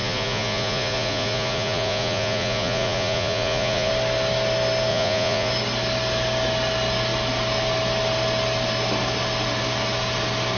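Electric hair clippers running steadily during a haircut, a low even buzz with a thin steady whine over it.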